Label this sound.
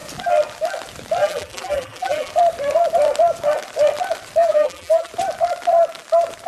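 beagle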